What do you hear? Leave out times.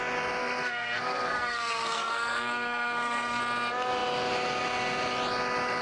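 Electric hand planer running with dust extraction as it shaves a Western red cedar paddle blank, its motor whine dipping in pitch several times as the cutter bites into the wood.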